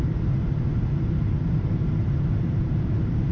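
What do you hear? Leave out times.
Steady low rumble inside the cabin of a Boeing 777-200ER, with a few faint steady tones above it.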